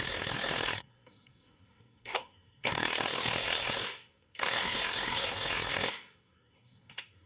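Impact wrench hammering nuts tight during engine assembly: three runs of about a second and a half each, with a brief blip of the trigger between the first two.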